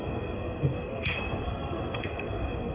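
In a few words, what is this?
click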